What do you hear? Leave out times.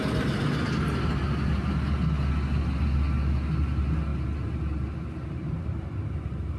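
A car driving slowly past through a parking lot.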